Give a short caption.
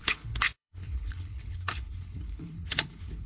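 Light clicks and clatter of chopsticks against a frying pan as raw pork is tossed with seasoning, over a steady low rumble.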